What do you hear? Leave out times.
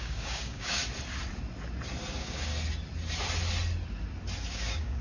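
Crushed stone gravel being shovelled and spread: several short scraping, pouring hisses.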